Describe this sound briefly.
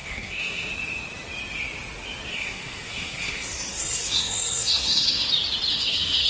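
Wild birds singing.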